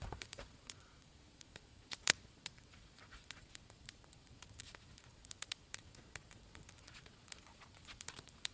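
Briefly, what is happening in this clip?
Wood campfire crackling.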